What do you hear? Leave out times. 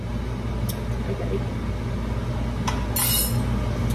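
A metal spoon knocking against a stainless steel pressure-cooker pot.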